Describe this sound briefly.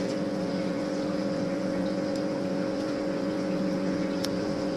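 Aquarium waterfall feature running: a steady trickle of falling water over the low, even hum of the tank's pump.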